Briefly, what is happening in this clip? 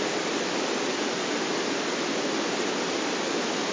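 Steady, even rushing noise that holds at one level throughout.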